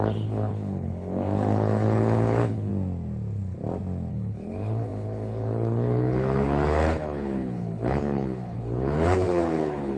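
Yamaha R15M's single-cylinder engine breathing through a loud aftermarket full exhaust, revved up and down repeatedly at low road speed, its pitch climbing and falling about four times.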